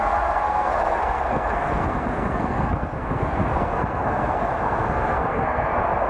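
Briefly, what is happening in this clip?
Jet engines of a Singapore Airlines Boeing 777-300ER (GE90 turbofans) at takeoff thrust on the takeoff roll.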